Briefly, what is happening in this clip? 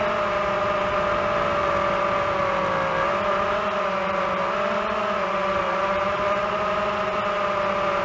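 DJI FPV drone's motors and propellers whining steadily in flight, the pitch wavering slightly as the throttle shifts.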